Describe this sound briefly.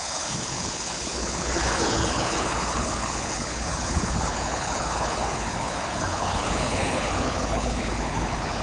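Street traffic: cars passing on a multi-lane road, one after another swelling up and fading, over a steady low rumble.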